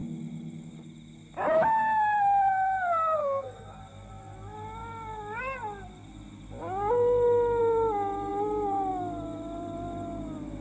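Canine howling: two long howls, one starting about one and a half seconds in and one about seven seconds in, each sliding slowly down in pitch, with a short rising-and-falling cry between them, over a steady low hum.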